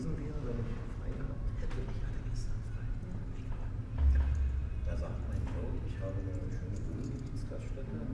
Museen Dahlem, Berlin, Germany - steps hearer
walk, wooden floor and sonic scape at Museen Dahlem, "Probebühne 1", sounds of paper, small talks
Deutschland, European Union, 19 May 2013